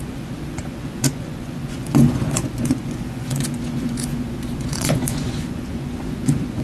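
Stainless-steel dive watches on link bracelets being handled and swapped: a few scattered clicks and metallic clinks of bracelet and bezel, the loudest a little under two and a half seconds in.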